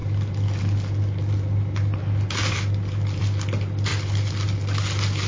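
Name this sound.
plastic bag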